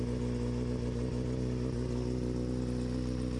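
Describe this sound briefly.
Sport motorcycle engine idling steadily.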